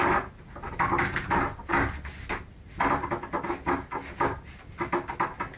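Front-door letterbox flap rattling and clacking as post is pushed through the slot, in several bursts of quick knocks.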